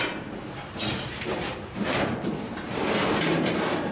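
Steel floor pan being handled and shifted into place: three sharp knocks about a second apart, the last the loudest, with scraping and rattling of sheet metal between them.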